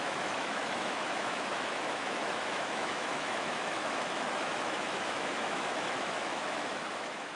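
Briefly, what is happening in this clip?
Mountain stream rushing over rocks.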